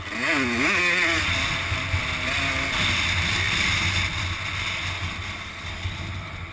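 Kawasaki KX85 two-stroke engine being ridden hard, its note swooping up and down sharply about half a second in, then running more steadily and easing off toward the end. A rushing wind noise sits over it, buffeting the helmet-mounted microphone.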